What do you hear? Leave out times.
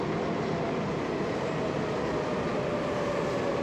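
Madrid Metro train pulling into an underground station.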